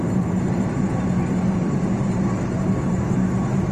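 Heavy piling machinery on a kingpost installation site running steadily: a loud, even engine drone with a low hum and no separate hammer blows.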